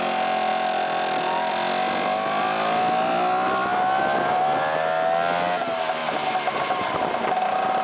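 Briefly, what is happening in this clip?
Vespa PX scooter's single-cylinder two-stroke engine running on the move.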